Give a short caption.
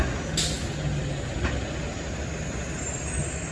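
City transit bus engine running as the bus pulls away and drives off, a steady low rumble.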